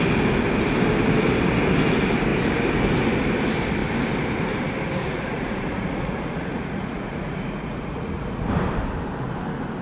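Moscow metro train pulling away from the platform: a loud, steady rumble of wheels and running gear with a faint high whine, fading gradually as it leaves. Near the end, a brief sound of a few steady tones begins.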